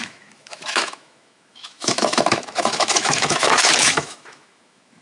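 A cardboard kit box shaken hard, with a plastic bag of small bottles and supplies rattling and knocking inside it: a short burst at the start, one knock about half a second in, then a dense rapid rattle for about two seconds.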